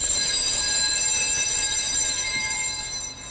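Altar bells (a cluster of small Sanctus bells) rung at the consecration of the Mass: several high ringing tones that start sharply and fade away over about three seconds.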